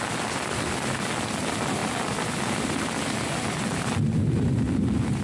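Heavy rain hissing steadily. About three and a half seconds in, a loud low rumble lasts a little over a second and drowns out the hiss.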